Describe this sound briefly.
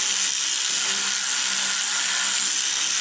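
Power drill spinning the screw of a valve-spring compressor on a BMW M52 cylinder head, pressing the valve springs down, with a steady whir and hum.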